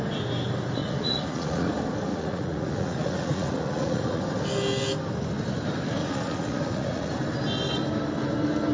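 Steady engine and road noise heard from inside a moving auto-rickshaw in city traffic, with a couple of short high-pitched beeps, one about halfway through and one near the end.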